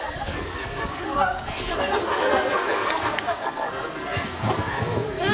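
Indistinct, overlapping voices talking, with a brief rising tone near the end.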